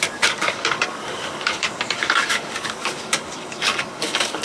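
Hands rummaging among paper seed packets on a potting bench: irregular light rustles and clicks.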